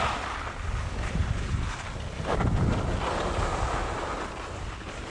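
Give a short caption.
Wind buffeting a GoPro's microphone while moving down a snow slope, a constant low rumble. Hissing swishes of edges carving the snow come and go, several times.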